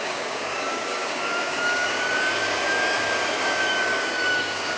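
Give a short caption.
NetGain Warp 9 series-wound DC motor free-spinning under a 120 V, 500 A Curtis-clone controller at about 112 V.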